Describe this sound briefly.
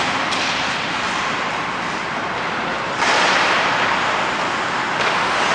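Ice hockey play on the rink.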